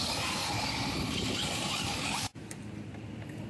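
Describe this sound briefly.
RC buggy running around a dirt track. After a cut, a nitro RC buggy's small engine runs and revs in rising and falling sweeps.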